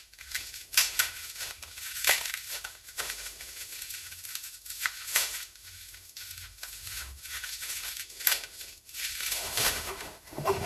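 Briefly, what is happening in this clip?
Bubble wrap being unwrapped by hand, crinkling and crackling in irregular bursts.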